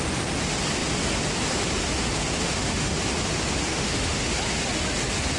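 Steady rush of a mountain waterfall's cascade pouring over boulders.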